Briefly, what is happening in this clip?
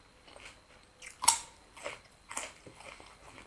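Close-up chewing and biting of rice and raw cucumber.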